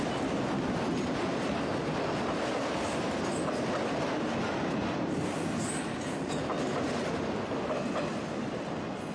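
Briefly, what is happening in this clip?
Freight cars of a long mixed-freight manifest train rolling past close by: a loud, steady rumble of steel wheels on the rails with clickety-clack over the rail joints.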